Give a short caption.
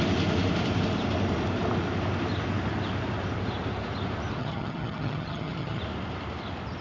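Hi-Rail truck running along the railway track, its engine and wheels on the rails making a steady rumbling noise.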